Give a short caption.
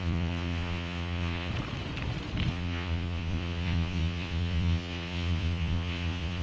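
Bicycle tyres crunching and crackling over a loose gravel road at speed, with a low rumble of wind on the microphone underneath.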